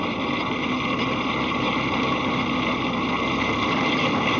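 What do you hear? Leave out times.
Dune buggy engine running steadily while driving on a dirt track.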